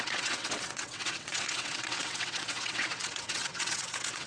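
Small gravel being poured and scattered by hand onto a layer of expanded clay pebbles: a dense, irregular patter of tiny clicks and rattles.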